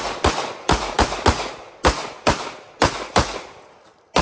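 TISAS MAC 9 DS 9mm pistol fired about ten times in a competition string, the shots mostly in quick pairs about a third of a second apart, each with a short echo, with a longer pause before the last shot near the end.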